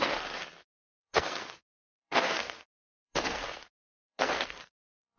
Footsteps Mountain Boots Wet Sand Sequence Mono
Footsteps sequence on Wet Sand - Mountain Boots - Walk (x24) // Run (Sequence) // Jump (x5) // Scuff (x7) // Scrape (x6) //
Gear : Rode NTG4+
boot, boots, feet, foley, foot, footstep, footsteps, jump, land, mountain, run, running, sand, scrape, scuff, shoe, shoes, sprint, step, steps, walk, walking, wet